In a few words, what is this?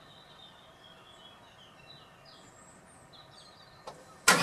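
motor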